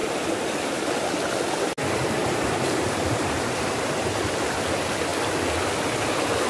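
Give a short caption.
Shallow rocky stream rushing and splashing over boulders and stones close by, a loud, steady rush of water.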